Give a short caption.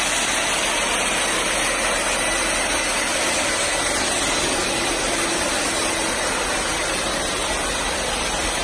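Husqvarna W70P industrial wet vacuum running steadily, its motor drawing water and concrete slurry off the floor through a squeegee floor nozzle and hose as a continuous rushing noise.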